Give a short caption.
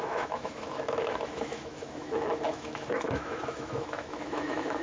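Cardboard phone box and its paper wrapping being handled and opened by hand: irregular scratching, rustling and light taps.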